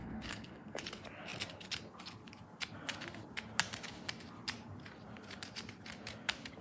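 3x3 plastic puzzle cube being twisted by hand: irregular sharp plastic clicks, a few a second.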